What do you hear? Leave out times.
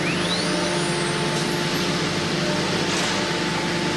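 CNC router's electric spindle running steadily: a whine of several steady tones over a broad machine hiss.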